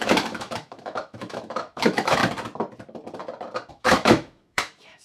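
Plastic sport-stacking cups clattering in a fast run of stacking and downstacking on a stack mat. The clatter ends with one sharp tap about four and a half seconds in, as the hands come down on the mat's timer pad.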